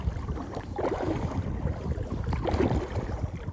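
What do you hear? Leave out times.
Water lapping and splashing against a float tube (belly boat), in many small irregular splashes over a low rumble.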